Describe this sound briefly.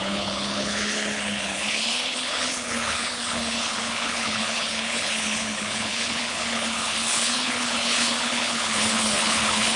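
Light Pro pulling tractor with an International body, its engine held at full throttle as it hauls the weight-transfer sled.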